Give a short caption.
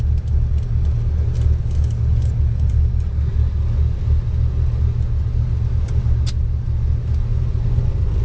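Cockpit sound of a Cessna 402's twin piston engines during the takeoff roll and lift-off: a loud, steady, low drone.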